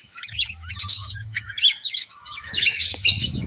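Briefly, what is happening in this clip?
Birds chirping and calling in quick, repeated short notes throughout, with a few short scuffling noises mixed in.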